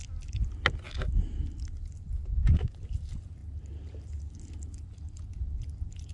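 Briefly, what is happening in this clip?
Hands rubbing yellow mustard into raw rabbit meat: a few short wet squelches and clicks. Under them a steady low rumble of wind on the microphone.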